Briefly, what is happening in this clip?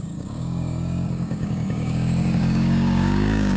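Motorcycle engine running steadily and getting louder.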